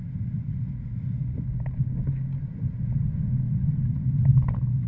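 Steady low rumble of a car driving on a wet road, heard from inside the cabin: engine and tyre noise, with a few faint ticks.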